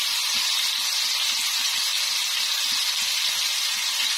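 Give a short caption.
Marinated tandoori chicken pieces frying in a few tablespoons of oil in a kadhai: a steady, even sizzle.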